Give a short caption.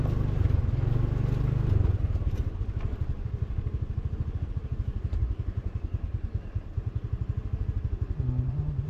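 Motor scooter's small engine running as it is ridden slowly, its note stepping up and down with the throttle.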